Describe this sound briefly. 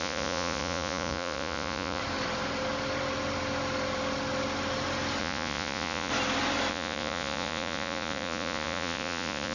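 Scania 124GB crane truck's diesel engine running steadily to drive the hydraulics as the loader crane's boom is raised and extended, with a steady whine over the engine rumble.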